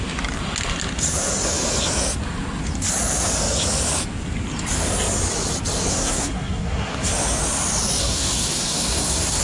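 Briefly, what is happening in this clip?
Aerosol spray paint can hissing as paint is sprayed onto a wall in long strokes, stopping briefly several times between strokes.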